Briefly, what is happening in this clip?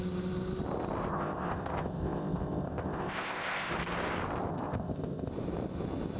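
Quadcopter motors and propellers buzzing at a steady pitch, recorded from a camera on the craft itself.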